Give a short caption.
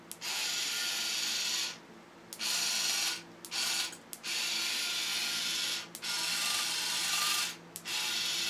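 Small gear motor and metal gear train of a modified Tomy Dingbot toy robot running in short bursts as remote buttons are pressed, with the ratchet pawl clicking.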